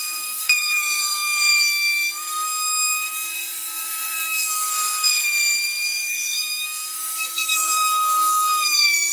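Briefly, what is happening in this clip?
Electric power tool running on wood with a steady whine that wavers and dips in pitch.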